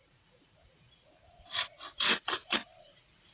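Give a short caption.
Bele fish being cut into pieces on the upright blade of a bonti: faint, short crunching clicks as the blade cuts through the fish, coming in a few small clusters.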